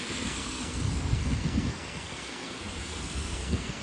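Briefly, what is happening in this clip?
Steady rain falling on wet city pavement, with traffic on the wet road and low rumbles of wind on the microphone.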